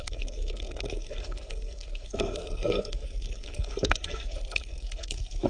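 Underwater ambience: bubbling, gurgling water with a low rumble and many scattered crackling clicks throughout.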